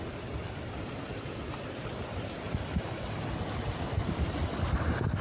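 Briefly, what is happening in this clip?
A storm-swollen creek running fast over rocks with a steady rush of water.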